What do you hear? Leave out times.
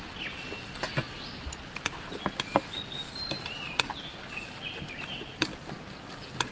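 A person eating with chopsticks from a bowl.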